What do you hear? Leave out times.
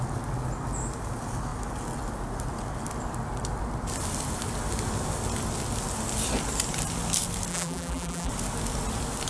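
Lump charcoal fire crackling under meat on a grill, with scattered sharp pops over a steady low background rumble.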